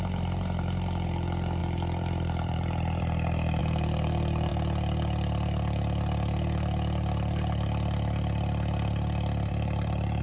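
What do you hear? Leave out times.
Jeep Wrangler JL's 2.0-litre turbocharged four-cylinder idling through a Flowmaster American Thunder high-clearance muffler-delete pipe just after a cold start.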